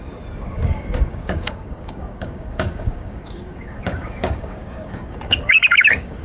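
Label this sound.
bulbul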